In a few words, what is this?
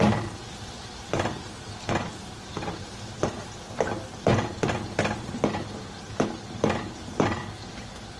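fork and pot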